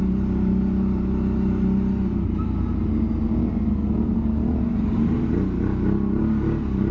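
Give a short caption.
V-twin ATV engine running under way at fairly steady revs, its pitch easing up and down a little with the throttle.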